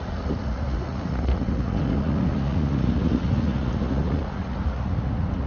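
Steady low rumble of wind buffeting the phone's microphone outdoors.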